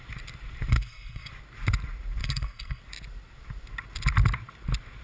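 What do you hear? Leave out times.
Snowboard sliding over packed, wind-ruffled snow: a steady scraping hiss with frequent sharp knocks as the board and camera jolt over bumps.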